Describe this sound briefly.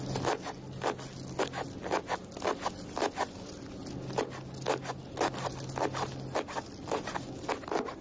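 Chef's knife chopping leafy greens on a plastic cutting board.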